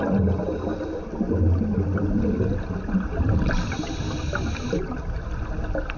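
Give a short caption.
Scuba regulator breathing heard underwater.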